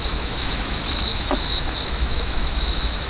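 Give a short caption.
An insect trilling steadily in a high, pulsing tone.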